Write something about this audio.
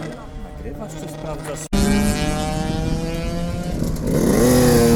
Soundscapes > Other
Supermoto Polish Championship - May 2025 - vol.11 - Racing Circuit "Slomczyn"
Recorded on TASCAM - DR-05X; Field recording on the Slomczyn racetrack near Warsaw, PL; Supermoto Championship. I got closed for this recording, near the racetrack entrance to take the sound in, you can hear it moving right to left.
racetrack, motocross, engine, supermoto, tor, warszawa, moto, race, motorcycle, motor, motorbike, smolczyn